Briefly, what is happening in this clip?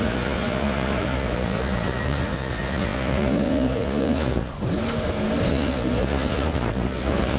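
Jet boat engine running at speed, its pitch rising and falling with the throttle and dipping briefly a few times, over a steady rush of water and wind.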